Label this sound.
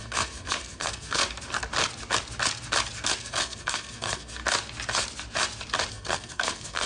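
banknotes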